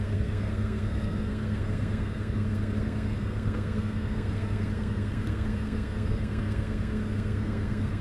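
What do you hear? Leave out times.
A steady engine hum, an engine idling without change.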